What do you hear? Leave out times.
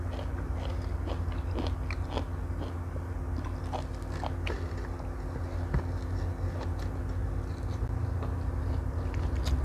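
Close-miked chewing and wet mouth clicks of someone eating fried instant noodles with rice by hand, with soft crunches, over a steady low hum.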